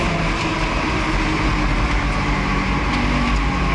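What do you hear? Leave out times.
Naturally aspirated Subaru BRZ's stock 2.0-litre flat-four engine driven hard on track, heard from inside the cabin. The engine note climbs through the revs and drops back repeatedly as the car accelerates, shifts and brakes, over a steady hiss of wind and road noise.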